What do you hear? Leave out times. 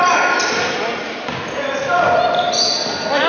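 A basketball bouncing on a hardwood gym floor during play, with voices calling out over it, echoing in a large gym.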